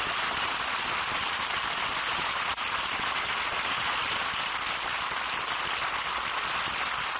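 Audience applauding steadily, a dense even clapping.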